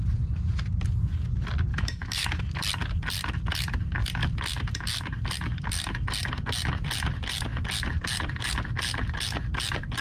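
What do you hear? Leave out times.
Hand ratchet clicking as it runs down the strut mount top nut on a Civic Type R front strut assembly being rebuilt with a new spring.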